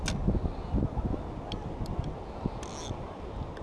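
Wind buffeting the microphone in a steady low rumble, with a few sharp clicks: one strong click just after the start and several lighter ones around the middle.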